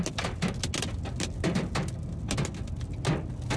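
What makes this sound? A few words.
rain on car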